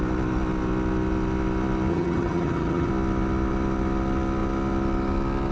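Honda Monkey's single-cylinder four-stroke engine running at a steady cruising speed under a low wind rumble. Near the end the engine note drops.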